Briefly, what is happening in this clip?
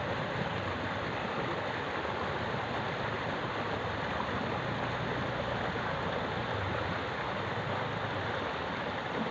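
Shallow rocky stream rushing and splashing over small cascades between stones: a steady, even rush of running water.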